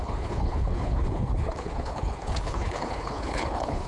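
Wind buffeting the microphone in an uneven low rumble, over seawater sloshing around the bamboo poles of the platform.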